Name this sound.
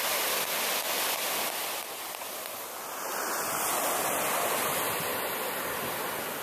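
ocean waves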